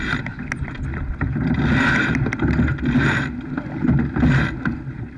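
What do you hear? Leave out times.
Wind buffeting the microphone and water rushing past the hull of a Farr 280 racing sailboat sailing heeled over.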